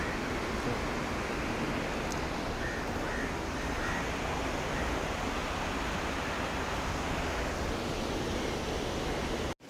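Steady rushing noise of a river flowing over rapids, even throughout, cutting off suddenly just before the end.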